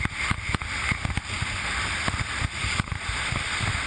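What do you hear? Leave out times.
Wind buffeting the camera microphone over the rush and splash of water along a windsurf board sailing at speed, with spray hissing off the hull.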